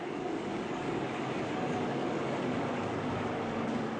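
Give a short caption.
GWR Class 43 High Speed Train (InterCity 125) approaching and running through the station at speed.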